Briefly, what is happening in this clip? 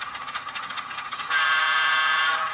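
Sound decoder of an N-scale Atlas VO1000 diesel switcher model, an ESU LokSound, playing through a tiny 8 x 12 mm speaker.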